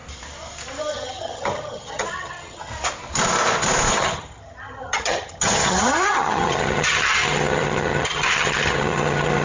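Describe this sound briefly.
Metal tools and parts clinking and knocking in irregular bursts as the rear wheel of a motorbike is taken off.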